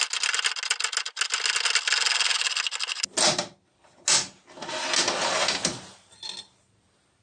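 Rapid ratchet clicking as the forcing screw of a jaw gear puller is wound in to draw a ball bearing off the bench grinder motor's armature shaft, followed by a sharp metallic knock about three seconds in and a short spell of metal rattling.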